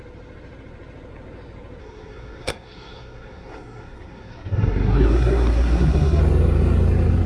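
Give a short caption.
Yamaha NMAX 155 scooter under way, its engine running beneath heavy wind rumble on the camera mic.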